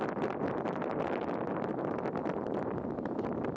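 Wind blowing across the microphone: a loud, steady rush with constant crackling buffets.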